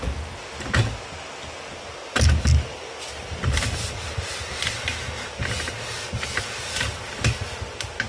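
Handling noise from setting up a camera and a ball chronograph on a wooden bench: scattered knocks, bumps and rubs, the loudest a pair of thuds about two seconds in, then lighter taps and clicks.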